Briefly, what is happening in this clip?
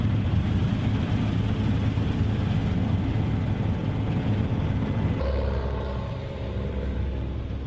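A Case IH 8120 Axial-Flow combine harvester runs steadily while cutting and threshing rye, a constant engine drone under the noise of the machinery and crop.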